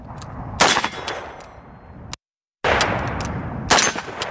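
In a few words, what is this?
rifle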